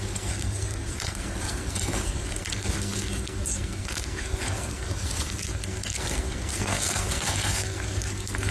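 Leaves rustling and twigs crackling as a hand pushes through beech undergrowth, scattered short crackles with a louder burst of rustling about six and a half seconds in.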